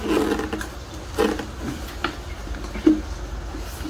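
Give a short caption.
Scattered clicks, taps and short scrapes of hand tools and small parts being handled on a workbench, over a steady low hum.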